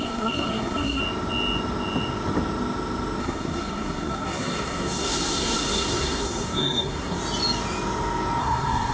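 Sydney Trains M-set (Millennium) electric train at a platform: a run of short, evenly spaced door-warning beeps, then the doors shut with a burst of air hiss about five seconds in. A steady electric hum runs underneath, and a motor whine grows near the end as the train starts to pull away.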